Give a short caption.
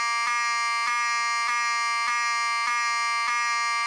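Wheelock 7002T-24 horn/strobe sounding.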